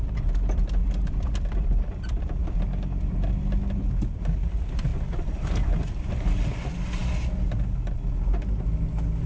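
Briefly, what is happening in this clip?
Cabin sound of a 1995 Toyota Land Cruiser KZJ78's 3.0 turbo-diesel 1KZ-TE engine pulling at low speed over a rough track, its note rising and falling with the throttle, with scattered knocks and clicks.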